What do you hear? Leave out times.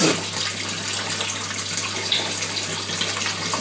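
Kitchen tap running steadily into a sink as a glass is held under it.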